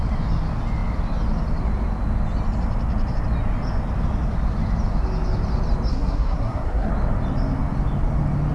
19:48 Berlin Buch, Lietzengraben - wetland ambience